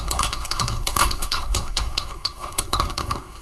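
Typing on a computer keyboard: a quick, steady run of key clicks that thins out and fades near the end.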